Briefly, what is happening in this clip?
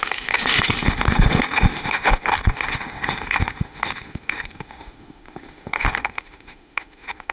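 Rustling, scraping and knocking of a collar-mounted camera against a long-haired dog's fur and chest as she moves about, in dense irregular clicks.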